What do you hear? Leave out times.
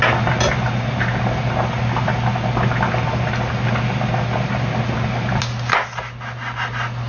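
Kitchen knife chopping fish cake and vegetables on a wooden cutting board.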